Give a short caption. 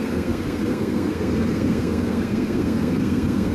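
EP07 electric locomotive hauling a long passenger train at slow speed.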